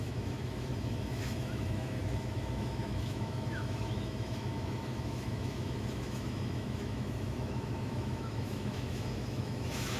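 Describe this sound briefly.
Steady low rumble and hum of background machinery, with a faint constant whine and a few faint clicks.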